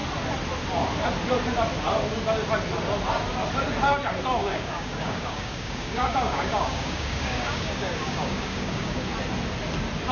Da'an District, Taipei - Thunderstorm